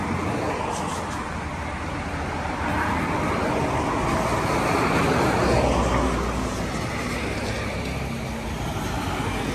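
Road traffic: cars passing on a street, one vehicle swelling to its loudest about halfway through with a low engine rumble, then fading away.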